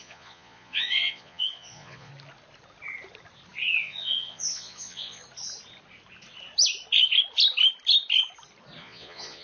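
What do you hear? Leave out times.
Orange-headed thrush singing a long run of short, quick phrases of high, rapid notes, with brief pauses between the phrases.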